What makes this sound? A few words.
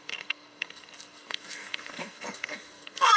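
baby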